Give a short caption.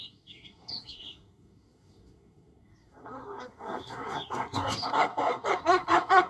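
Chickens: scattered short high chirps.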